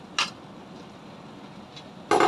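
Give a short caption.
A metal spoon clinking against a ceramic plate and the rim of a steel pot as sliced ginger is pushed off into the boiling water.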